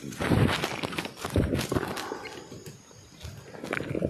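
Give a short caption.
Thin steel wire being handled and cut with pliers: faint rustling and scraping of wire, with a few sharp clicks.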